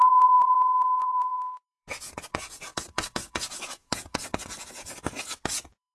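A steady 1 kHz test-tone beep that goes with colour bars, held for almost two seconds and cut off. After a short pause comes a quick run of irregular clicks and crackles.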